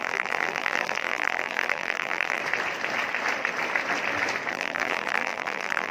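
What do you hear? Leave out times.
A large theatre audience clapping together in a long standing ovation.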